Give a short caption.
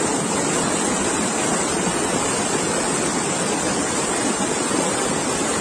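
Muddy floodwater rushing down a steep street: a loud, steady rush of water.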